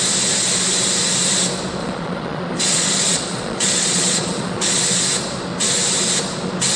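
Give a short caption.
YHM CF-303 CNC compression spring coiling machine running in repeated cycles.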